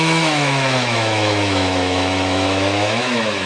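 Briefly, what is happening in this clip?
Two-stroke chainsaw in a homemade portable chainsaw mill, ripping a log lengthwise at high revs, its pitch rising and falling as the load of the cut changes, with two deeper dips.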